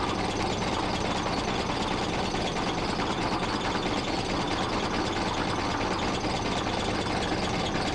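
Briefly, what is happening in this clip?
Benchtop drill press switched on and running steadily as a 9/64-inch bit drills clearance holes into a cast aluminum engine-frame casting.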